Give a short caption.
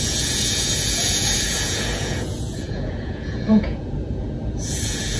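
Steady hiss of room and recording noise, with no voice or singing.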